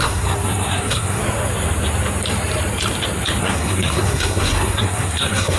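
Close-up eating sounds: fingers squishing and mixing rice with crumbled omelette on a plastic tray, and mouth-full chewing, making many small irregular clicks and smacks. A steady low hum runs underneath.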